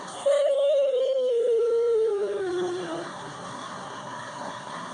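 A toddler's long vocal note about half a second in, one held sound sliding steadily down in pitch for nearly three seconds, over a steady rushing noise from an electric fan.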